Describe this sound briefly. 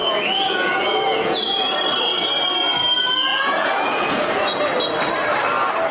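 Football crowd at a match: many voices chattering and calling at once, with high drawn-out whistles over the din.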